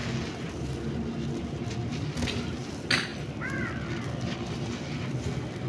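Dry moulded sand being crumbled by hand: grainy crunching and rustling as the lump breaks, with sand pouring and trickling out between the fingers. One sharp crunch about three seconds in.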